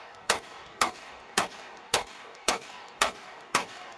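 Glock Model 30 compact .45 ACP pistol fired in a steady string, about two shots a second, eight shots evenly paced.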